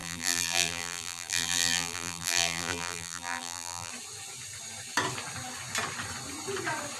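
Flat metal spatula stirring and scraping a thick, wet curry of beef tripe and Malabar spinach around a metal karahi, in irregular rough scrapes against the pan with a quieter stretch in the middle.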